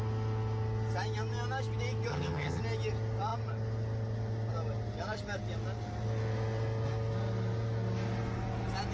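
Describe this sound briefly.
Honda Civic's engine droning steadily under load at motorway speed, heard from inside the cabin.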